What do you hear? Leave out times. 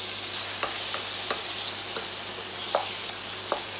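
Grated apple frying in melted ghee in a non-stick pan, sizzling while a spatula stirs and scrapes it with scattered clicks.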